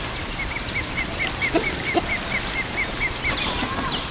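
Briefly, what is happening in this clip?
Outdoor birdsong.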